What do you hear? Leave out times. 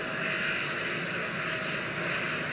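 Jet airliner's engines heard from inside the cabin, building to takeoff power.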